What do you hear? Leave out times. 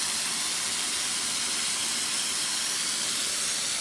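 Belt grinder running with a knife blade held against its contact wheel for a hollow grind, under a steady hiss from the mist coolant spray aimed at the belt. A faint steady hum from the machine sits beneath the hiss.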